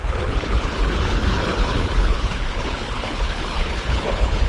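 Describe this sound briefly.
Sea swell washing and splashing over the rocks just below, a steady rush of water.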